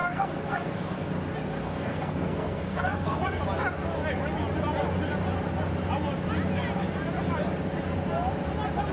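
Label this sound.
motorcycle engine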